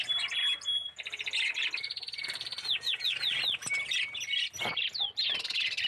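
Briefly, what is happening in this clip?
A flock of budgerigars chirping and chattering.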